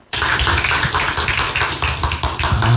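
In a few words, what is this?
applause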